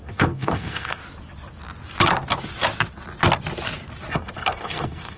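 Plastic interior trim on a Nissan 350Z being pulled off by hand, its clips popping loose with a series of sharp clicks and knocks roughly a second apart.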